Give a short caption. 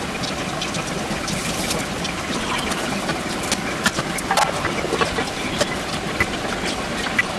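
Metal utensils clicking and scraping against a stainless stockpot and frying pan as fried onions are moved into the broth and stirred.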